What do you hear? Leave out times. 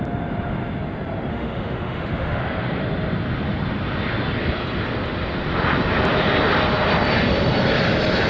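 Boeing 747-8 freighter's four GEnx turbofan engines as the jet flies past low on final approach with its gear down.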